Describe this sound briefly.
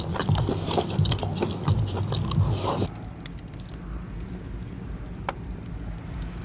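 Chewing and crunching as grilled rat meat is torn and eaten.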